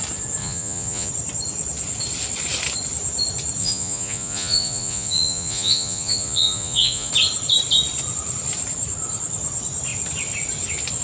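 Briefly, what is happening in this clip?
A steady, shrill insect chorus of crickets or cicadas drones throughout.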